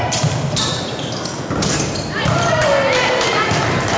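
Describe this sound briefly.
Basketball thumping on a hardwood gym floor again and again during live play, with players' voices calling out and echoing in the hall.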